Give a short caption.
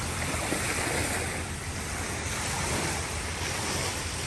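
Outdoor rush of wind and sea surf, with wind rumbling on the microphone.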